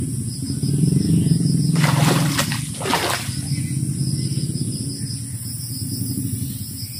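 A cast with a baitcasting rod: a swishing sweep of rod and line a little over one and a half seconds in, then a short splash as the soft frog lure lands on the water about a second later. A steady low hum runs underneath.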